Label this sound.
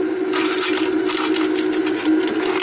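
small parts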